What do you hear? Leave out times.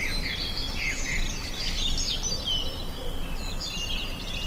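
Many songbirds singing at once in a spring chorus, quick chirps and short held whistles overlapping without pause, over a low steady rumble.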